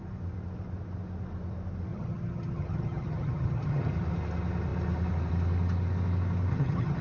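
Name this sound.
pickup engine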